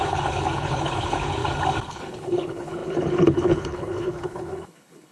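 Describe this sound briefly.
Water running steadily from a bathtub faucet into the tub, with some splashing around a wet dog.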